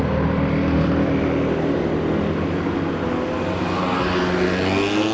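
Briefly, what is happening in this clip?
Racing motorcycle engines running.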